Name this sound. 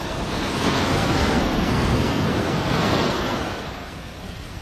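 waves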